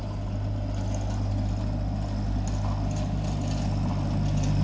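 A steady low drone of an engine or motor running, getting slightly louder toward the end, with a few faint metallic clinks.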